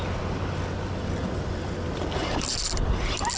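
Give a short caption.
Spinning reel being cranked on a kayak, over steady wind and water noise.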